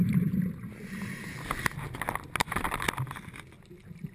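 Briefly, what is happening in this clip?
A scuba diver breathing through a regulator underwater.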